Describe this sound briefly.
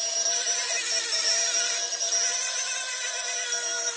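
Handheld rotary tool whining steadily as its small bit grinds and finishes a carved silver ring, the pitch sagging briefly now and then as the bit is pressed into the metal.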